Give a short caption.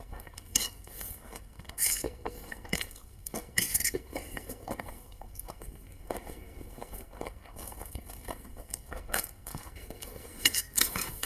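Cutlery clinking and scraping against plates and bowls of food, in irregular sharp clicks, with chewing and crunching in between.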